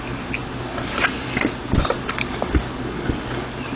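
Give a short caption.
Toddler eating noodles by hand: faint, scattered mouth smacks and clicks of chewing, with a few short breaths, irregular and spread through the whole stretch.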